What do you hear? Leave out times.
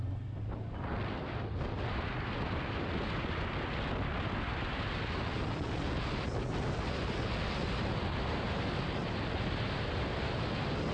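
Loud, steady wind rushing over the microphone of a moving vehicle, with its engine and road noise running low underneath.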